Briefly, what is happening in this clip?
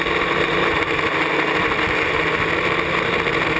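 Parallax ELEV-8 quadcopter's brushless motors and propellers whirring steadily in a hover, heard from a camera mounted on the airframe, with several steady tones held throughout.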